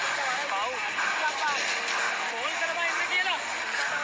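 Several people's voices calling and exclaiming over one another, over a steady loud rushing noise.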